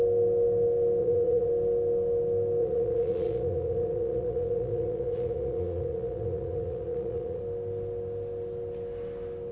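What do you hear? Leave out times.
Tibetan singing bowls ringing, several tones sounding together.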